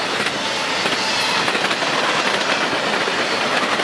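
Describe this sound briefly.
Empty intermodal well cars of a long freight train rolling past at speed: a steady rattle of wheels on rail, with thin high wheel squeals drifting in pitch now and then.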